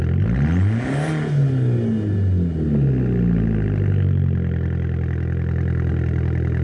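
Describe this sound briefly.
Cold start of a 2004 Volkswagen Passat with a straight-piped exhaust (resonator and muffler deleted), heard at the tailpipe.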